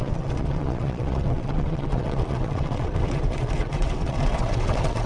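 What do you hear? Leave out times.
Automatic car wash heard from inside the car's cabin: cloth brushes and water spray working over the car in a steady, loud rumble.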